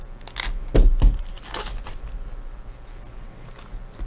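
A foil trading-card pack being slit open along its top seal with a pack cutter, the foil wrapper crinkling as it is pulled apart. The sound comes as a few short rasps in the first two seconds, with a faint one near the end.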